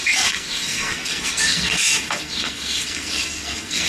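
Small Phillips screwdriver backing a tiny screw out of a laptop LCD panel's mounting bracket: light metallic clicks and scrapes, with a few sharper ticks about two seconds in.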